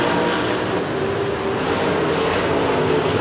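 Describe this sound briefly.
Several dirt-track Modified Street race cars' engines running at racing speed as the pack goes around.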